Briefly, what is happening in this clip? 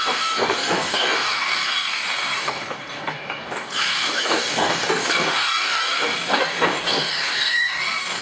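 Passenger coaches of a train rolling past, their steel wheels squealing in several thin high tones, with irregular clicks and clunks as the wheels pass over the rail joints.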